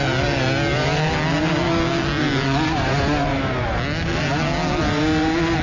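Small AX115 racing motorcycle engine at high revs, its pitch rising and falling with the throttle as it works around a dirt motocross track, heard close up with a steady rush of noise.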